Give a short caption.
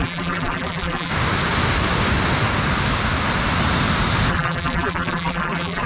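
Ocean surf breaking on a sandy beach, a steady rushing noise, with wind on the microphone.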